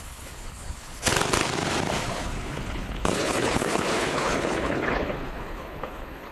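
Pyroland Seven 2 One Glittergewitter firework: a sharp bang about a second in, then a second sharp bang about two seconds later, followed by dense crackling of glitter stars that dies away.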